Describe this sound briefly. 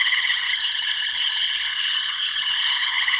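Dense chorus of frogs calling.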